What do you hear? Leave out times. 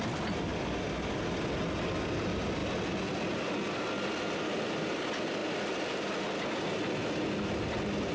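Steady running noise of a moving vehicle, with a faint engine tone underneath.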